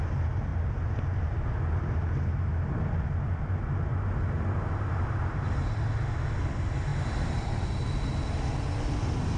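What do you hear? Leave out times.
Race car lapping a wet circuit, heard from onboard: a constant loud rumble of engine, tyre and wind noise.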